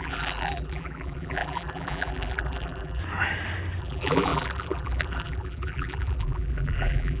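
Spinning reel and rod being worked against a hooked largemouth bass from a kayak: a steady low hum with scattered clicks and a few short falling sweeps, along with water sounds around the kayak.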